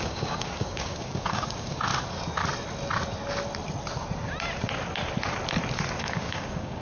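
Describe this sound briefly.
Thoroughbred horse galloping on turf.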